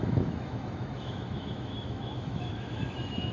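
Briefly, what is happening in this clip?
Train horn of an approaching Indian Railways locomotive.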